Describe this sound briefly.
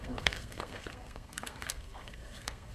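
Clear plastic vinyl pouch crinkling and crackling as it is handled and plastic toy rings are pushed into it, in irregular bursts of crackles.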